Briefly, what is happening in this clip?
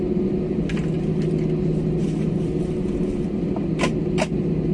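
Steady drone inside a jet airliner's cabin, with a constant low hum from the engines idling on the ground.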